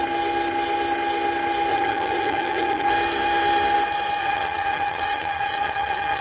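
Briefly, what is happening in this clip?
Electric linear actuator motor running as it slides a chicken coop door open.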